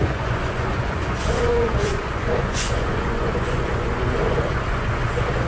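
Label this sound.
engine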